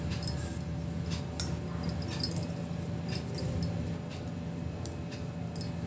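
Knitting needles clicking lightly and irregularly as stitches are worked in wool, over a steady low hum.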